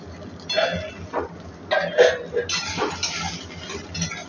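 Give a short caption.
A metal spatula scraping and clinking against an aluminium kadai as bitter gourd slices are stirred while they fry. It comes as irregular knocks and scrapes, and a steel plate used as a lid is taken off the pan.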